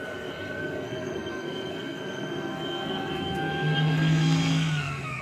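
Electric leaf vacuum running, blowing loose cellulose insulation through a hose into a wall cavity: a steady motor whine with a faint rush of air. About four seconds in a deeper hum joins, the change in sound that comes as the wall fills, and a second later the motor is switched off and spins down with a falling whine.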